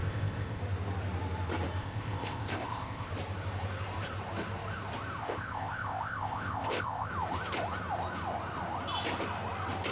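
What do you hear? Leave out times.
Bangladesh Railway intercity train pulling slowly out of a station: a steady low hum with irregular sharp clicks of wheels and couplings over the rails.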